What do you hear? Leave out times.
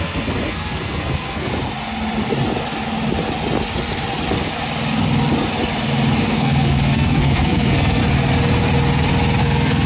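Wind buffeting the microphone.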